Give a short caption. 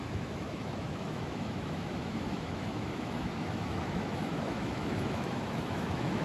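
Creek rushing over rocks, a steady wash of water that grows slowly and evenly louder.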